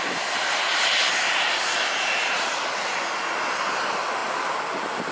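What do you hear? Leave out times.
Boeing 767 twin jet engines at take-off thrust, a loud, full rushing roar as the jet lifts off and climbs away.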